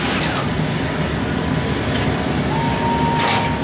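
Automatic flatbread dough machine and rotating-plate bread oven running with a steady mechanical rumble. A short whine about two and a half seconds in ends in a sharp clack.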